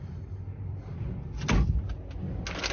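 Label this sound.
packaging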